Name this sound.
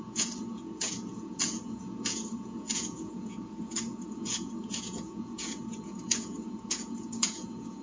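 knife cutting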